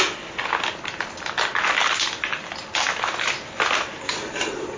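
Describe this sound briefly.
Spatula scraping and knocking against a stainless steel mixing bowl as thick muffin batter is scooped out, in irregular strokes.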